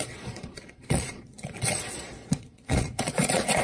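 Small cardboard box and its paper and foam packing being opened and handled by hand: irregular rustling with short knocks, louder in the last second.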